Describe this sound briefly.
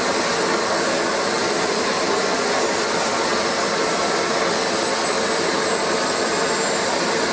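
Home-built KJ66 model gas turbine, a single-stage centrifugal-compressor jet engine, running steadily and loudly. Over the steady rush of noise a thin high whistle drifts slowly lower in pitch.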